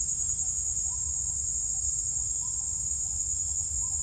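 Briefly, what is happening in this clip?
Steady, high-pitched insect chorus that rings on without a break.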